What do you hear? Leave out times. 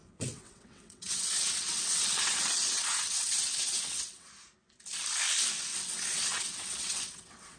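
Thin pastry sheets being worked on a metal tray.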